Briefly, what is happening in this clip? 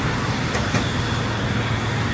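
Steady road traffic noise: vehicles running and passing, with a low engine hum underneath.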